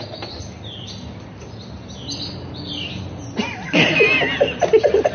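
Tap water running into a stone sink with a few faint bird chirps. About three and a half seconds in, a blue-and-gold macaw starts bathing hard, with quick repeated splashing strokes and a warbling chirp over them.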